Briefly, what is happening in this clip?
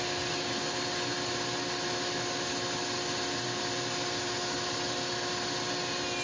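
Foredom flexible-shaft rotary tool grinding white cedar with a carbide burr, over the steady hum of a dust collector.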